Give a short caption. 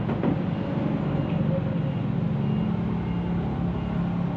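A large vehicle's engine running steadily, with a short high beep repeating at a regular pace, like a reversing alarm.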